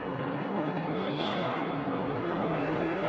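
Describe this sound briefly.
City street traffic: cars passing in a steady wash of engine and tyre noise.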